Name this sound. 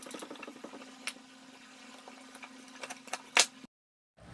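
drill press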